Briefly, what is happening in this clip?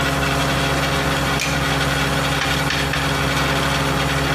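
Table saw running steadily with a low motor hum.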